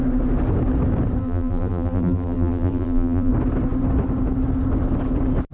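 Inside a moving bus: the engine drones steadily under road and wind noise. The sound drops out abruptly for an instant near the end.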